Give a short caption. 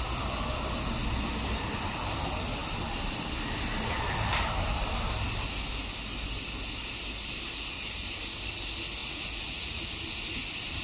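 Battery-powered Plarail toy trains running on plastic track: a steady whirring hiss of small motors, gears and wheels.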